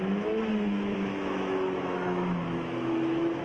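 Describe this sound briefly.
Several hatchback race cars' engines running hard in a pack on a track, their pitch rising and falling repeatedly as they go round.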